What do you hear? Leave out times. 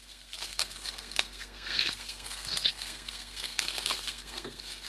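Clear plastic film crinkling and rustling as hands wrap it around a small round of cheese.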